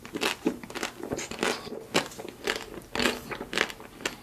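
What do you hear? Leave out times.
Close-miked biting and chewing of chocolate-coated Magnum Mini ice cream bars: the hard chocolate shell cracks in many sharp crunches, and chewing goes on in between.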